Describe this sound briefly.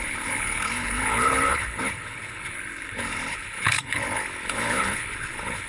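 GasGas dirt bike engine revving up and down as it rides a rough wooded trail. Several sharp knocks and clatters cut through it.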